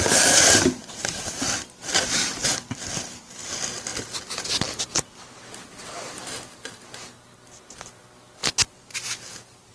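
Rustling handling noise as a T-shirt is pulled out, unfolded and spread flat, loudest about half a second in and in bursts for the first half. A few sharp clicks follow near the end.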